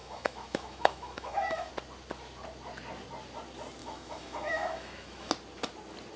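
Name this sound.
hand patting dough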